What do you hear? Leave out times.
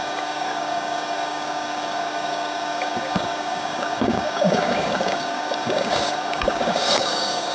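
Underwater scuba-dive audio from a camcorder in its housing: a steady mechanical hum made of several fixed tones, with a few hissing bursts of exhaled regulator bubbles and scattered sharp clicks and knocks.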